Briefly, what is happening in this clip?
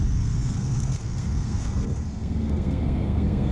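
Road traffic passing close by: a steady rumble of cars and motorcycles.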